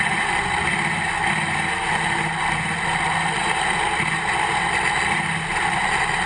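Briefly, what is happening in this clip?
Legends race car's engine heard from inside the open cockpit, running steadily at moderate speed.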